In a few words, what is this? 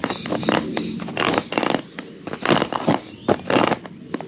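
footsteps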